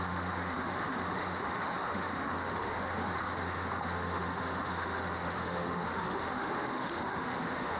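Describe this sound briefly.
Steady rush and trickle of a shallow rocky creek, with a low steady hum underneath.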